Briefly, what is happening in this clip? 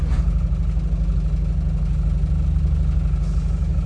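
Diesel train engine running steadily: a constant low rumble with faint steady higher tones above it.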